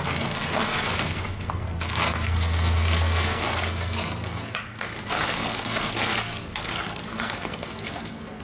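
Plastic mailer bag and cellophane wrapping crinkling and rustling as wrapped items are pulled out and handled, with a sharp tap about five seconds in.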